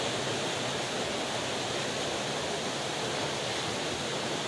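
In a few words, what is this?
waterfall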